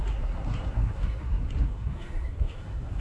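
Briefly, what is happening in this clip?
Steady low rumble of wind buffeting the microphone on a moving bicycle, mixed with city traffic.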